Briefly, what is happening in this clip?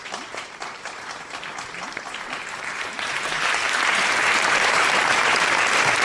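Audience applause.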